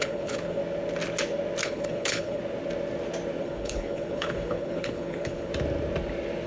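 Scattered light clicks and taps of plastic makeup packaging being handled and dropped into a makeup bag, a dozen or so irregular clicks over a steady low hum.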